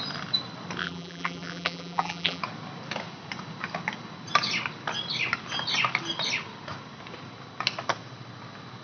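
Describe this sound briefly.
Irregular sharp clacks of field hockey sticks striking balls during a team practice, heard from across the pitch, over a low steady background hum.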